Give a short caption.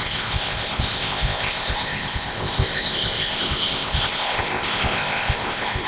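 Plarail toy train running on blue plastic track: the battery motor and gearbox of its DD51 locomotive, with the wheels on the track, making a steady whirring gear rattle.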